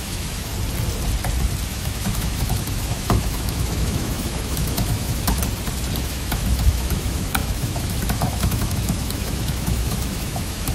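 Steady rain falling, with scattered clicks of typing on a laptop keyboard over it.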